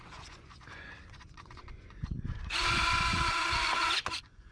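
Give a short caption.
Electric retractable landing gear of an E-flite F-16 Thunderbird jet cycling.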